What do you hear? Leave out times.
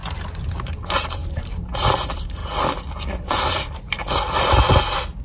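Close-up eating sounds: a plastic bag crinkling, bites and wet chewing of a soft bread sandwich stuffed with tofu skin, in irregular bursts over the low steady hum of a car cabin.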